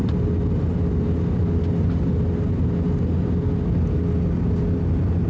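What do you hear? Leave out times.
Steady drone of an Airbus A320 cabin in flight: engine and airflow noise with a constant low hum, unchanging throughout.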